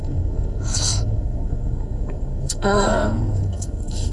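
Low steady rumble of a car in motion, heard from inside the cabin, with a sharp breath about a second in and a short voiced sigh about three seconds in.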